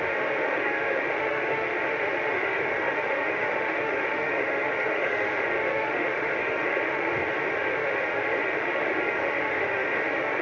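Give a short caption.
CB radio receiver hissing with steady open-channel static between transmissions, over a steady low hum.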